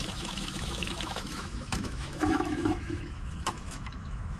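Water pouring from a plastic jug into a car engine's oil filler, filling the crankcase with water in place of oil. There is a short louder splash about halfway through and a few light clicks.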